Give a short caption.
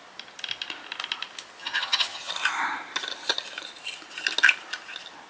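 Small plastic parts of a toy motorcycle being handled and pressed into place: scattered light clicks and taps.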